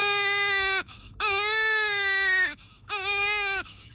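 A baby crying in three long, even wails, each a little over a second, with short pauses for breath between them.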